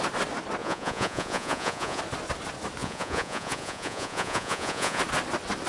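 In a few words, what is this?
footsteps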